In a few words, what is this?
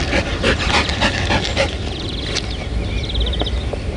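dog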